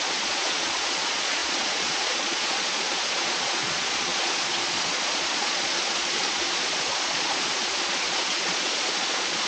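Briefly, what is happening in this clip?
Falling water from a rainforest waterfall, a steady, unbroken rush.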